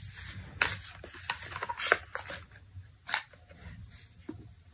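Tarot cards being handled and flipped through by hand: faint, irregular flicks and slides of card stock.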